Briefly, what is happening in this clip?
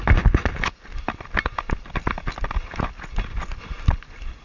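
Running footsteps on a dirt trail, heard through a body-worn action camera that jolts with each stride.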